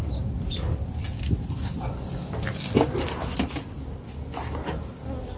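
Honey bees buzzing around an open hive, with scattered brief clicks and rustles of handling.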